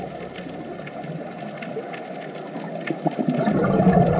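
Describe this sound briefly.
Underwater ambience.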